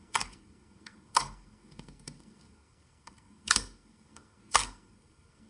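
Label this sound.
slime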